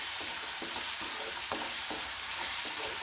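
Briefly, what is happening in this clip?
Chopped onions frying in oil in a pan: a steady sizzle, with a spatula scraping and tapping now and then as they are stirred.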